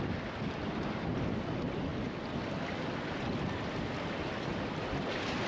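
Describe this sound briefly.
Ocean surf.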